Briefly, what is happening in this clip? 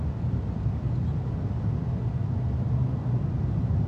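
Steady low rumbling noise.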